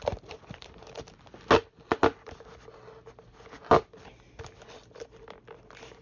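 Duct tape being pulled off the roll and wrapped around plastic bottles, with crinkling of the tape and plastic and three sharp loud rips, two close together about two seconds in and one near four seconds.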